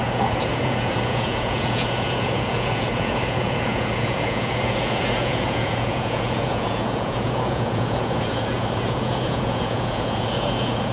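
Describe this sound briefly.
Steady running noise of a Taiwan High Speed Rail 700T train at speed, heard inside the passenger car: a constant low hum under an even rushing noise.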